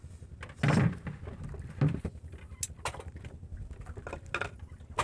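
Knocks and bumps on a small boat's hull as someone sits and handles gear, a heavy thump about a second in, a second knock a second later, then a few lighter clicks.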